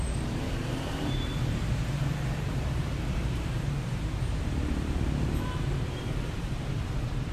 Tehran Province, Tehran, Tajrish Square, Iran - Tajrish square
Recorded with a zoom h6 recorder.
I was circling around the square.
شهرستان شمیرانات, استان تهران, ایران